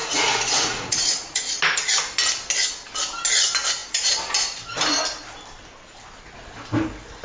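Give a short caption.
Metal spoon stirring in a kadai, scraping and clinking irregularly against the pan, as fenugreek seeds are dry-roasted.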